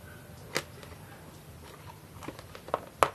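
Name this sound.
plastic parts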